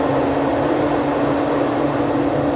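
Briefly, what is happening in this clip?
Inside a Toyota Vellfire's cabin while driving: a deep, loud rumble of engine and road noise with scattered light clicks and rattles.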